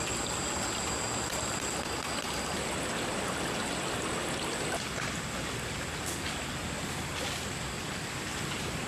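A river flowing steadily, with a quick run of about five sharp clicks about one and a half seconds in.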